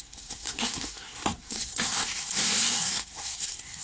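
Cardboard box and packaging rustling and crinkling as the box is handled and opened, with a sharp tap about one and a half seconds in.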